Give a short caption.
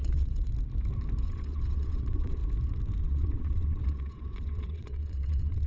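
Mountain bike riding fast over a dirt forest trail: constant wind rumble on the mic, the bike rattling and knocking over roots and stones, and a high buzz that comes and goes several times.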